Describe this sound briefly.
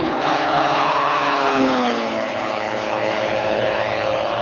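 Engines of large-scale radio-controlled model warplanes.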